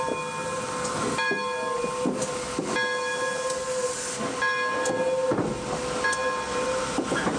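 Pere Marquette 1225, a 2-8-4 Berkshire steam locomotive, moving slowly: steam hissing under a steady whine, with irregular metallic clanks and knocks.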